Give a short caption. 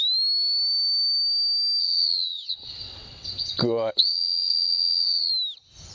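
A dog-training whistle blown in three long, steady single-pitch blasts.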